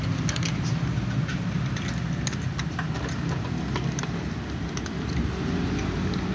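Cats eating dry kibble from plastic bowls and trays: a scatter of small, crisp crunching and clicking sounds over a steady low hum.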